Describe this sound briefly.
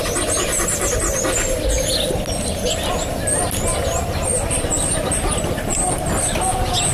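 Outdoor village ambience: many small birds chirping continuously, over a dense run of lower short repeated calls.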